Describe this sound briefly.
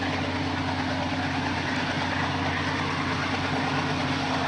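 Two diesel locomotives hauling a container freight train, their engines a steady low drone that grows steadily louder as the train approaches.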